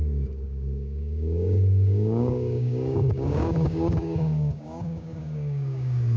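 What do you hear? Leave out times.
Maruti Ciaz engine revved repeatedly through an aftermarket HKS Hyper Power exhaust.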